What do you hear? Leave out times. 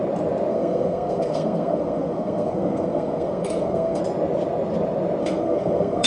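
Hand hammer striking a hot 1-inch steel bar while forging a 1/2-inch tenon.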